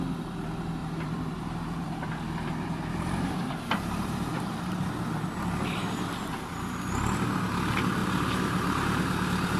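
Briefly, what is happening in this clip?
JCB 3DX backhoe loader's diesel engine running, revving up and dropping back several times as the machine works, with a high whine that rises and falls with the revs.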